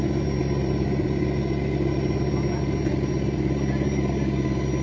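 A fishing boat's inboard engine running steadily under way, a constant low drone made of several steady tones.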